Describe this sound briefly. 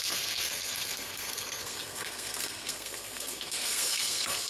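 Battered chicken pieces deep-frying in hot mustard oil in a kadhai: a steady sizzle dotted with small crackles, swelling a few times.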